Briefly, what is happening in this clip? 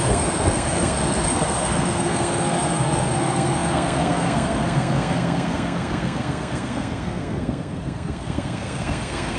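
Large Liebherr R 974 crawler excavator's diesel engine and hydraulics working hard through a dig-and-load cycle.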